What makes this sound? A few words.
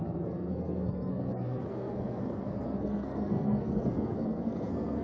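engine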